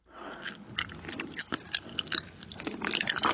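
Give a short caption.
Close-miked eating sounds.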